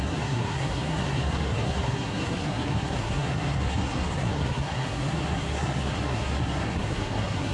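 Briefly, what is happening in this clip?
Fire apparatus diesel engine running steadily, a continuous low rumble with no breaks.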